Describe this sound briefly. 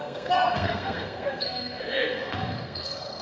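Basketball game in a gym: a ball bouncing on the hardwood court and sneakers squeaking, among shouting voices and crowd chatter, all echoing in the large hall.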